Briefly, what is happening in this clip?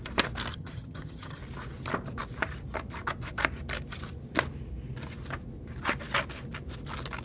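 Small hand scissors snipping through drawing paper in short, irregular cuts, with the paper rustling as it is turned between snips.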